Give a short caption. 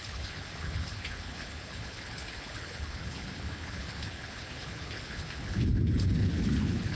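Steady rain falling on a waterlogged lawn, with scattered drops ticking.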